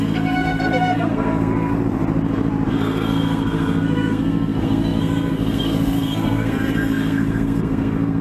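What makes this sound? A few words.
motorcycle engine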